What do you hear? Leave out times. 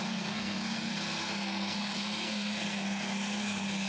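Rolls-Royce Merlin V12 aircraft engine in a modified pulling tractor, running hard at high revs under load as it drags the weight sled.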